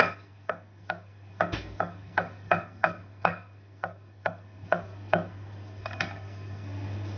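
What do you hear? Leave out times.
Knife chopping on a cutting board.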